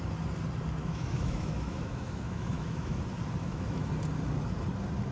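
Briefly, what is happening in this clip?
Dodge Charger R/T's 5.7-litre Hemi V8 cruising at highway speed, heard inside the cabin: a steady low engine drone under road and tyre noise.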